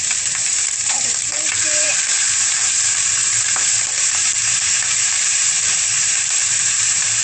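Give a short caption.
Sliced leek, canned bluefin tuna and diced ham sizzling in olive oil in a non-stick frying pan, with a steady frying hiss. A spatula stirs and scrapes the food, tapping the pan now and then.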